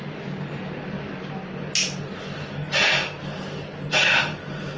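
Short, sharp puffs of breath blown out through a face mask toward a lighter flame, about one a second starting some two seconds in, over a steady low hum.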